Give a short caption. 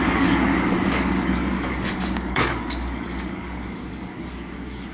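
A car driving past.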